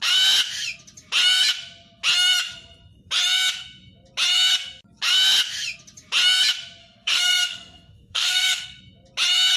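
Sulphur-crested cockatoo screeching: ten harsh screeches, about one a second, each about half a second long.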